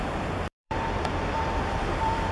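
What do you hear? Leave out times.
Outdoor harbour ambience.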